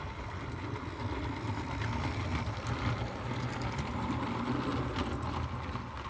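Small electric motor and wheels of a toy Christmas train running along its track. It grows louder as the train passes close and then eases off, with light clicks throughout.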